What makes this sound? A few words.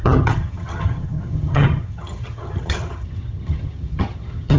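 handling noise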